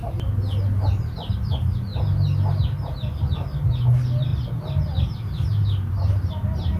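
Birds chirping in short, high-pitched calls, several a second, over a low steady hum.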